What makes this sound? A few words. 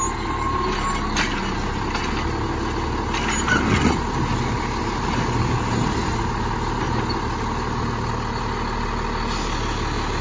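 garbage truck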